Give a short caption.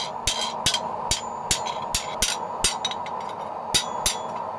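Hand hammer striking a hand-held tool set on a hot steel knife blank.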